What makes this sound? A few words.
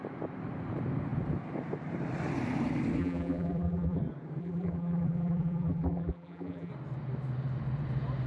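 car engine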